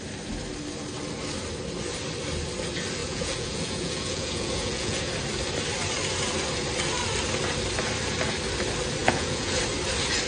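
Minced beef and chopped red onion frying in a pot, a steady sizzle, as they are stirred with a wooden spoon.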